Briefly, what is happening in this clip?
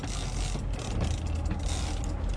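Big-game trolling reel ratcheting and clicking in fast, irregular runs while a hooked blue marlin is fought on the line, over a steady low rumble.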